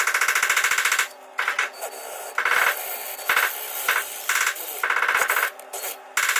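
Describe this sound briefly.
Handheld electric drill boring through a steel bracket held in a bench vise, running in stop-start bursts as the bit bites into the metal.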